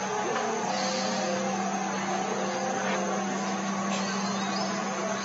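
Outdoor ambience: a steady low hum under a high, even drone of insects, with a few faint soft clicks and rustles.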